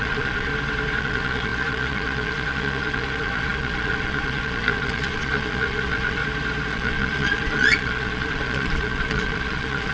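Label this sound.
truck engine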